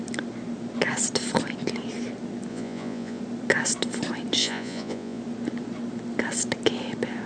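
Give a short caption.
Soft whispering.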